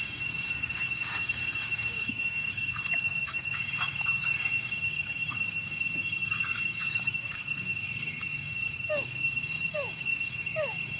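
Baby macaques giving short falling squeaks, three in quick succession near the end, over a steady high-pitched drone.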